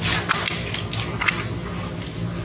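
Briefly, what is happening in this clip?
Wet clicking and smacking mouth sounds from macaques, close to the microphone.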